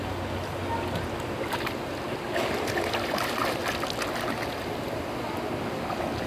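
Pool water splashing as a swimmer kicks her legs, heaviest from about two and a half to four seconds in, over a steady background hiss.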